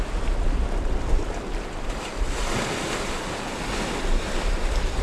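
Ocean waves washing and breaking on choppy open sea, with wind rumbling on the microphone. The hiss of the water swells as a wave breaks about halfway through, while the wind rumble eases, then grows again near the end.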